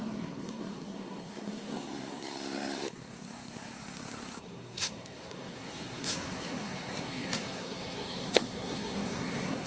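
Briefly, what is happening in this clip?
A motor runs steadily, its pitch shifting a couple of times, with scattered sharp taps.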